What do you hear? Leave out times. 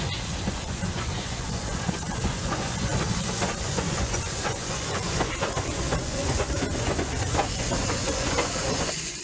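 Victorian Railways J-class steam locomotive J549 moving slowly.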